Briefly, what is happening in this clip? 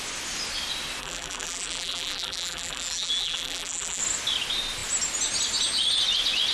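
Small birds chirping and twittering, short high calls coming one after another over a faint steady hiss.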